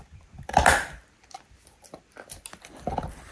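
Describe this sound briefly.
A dog gnawing a lamb bone.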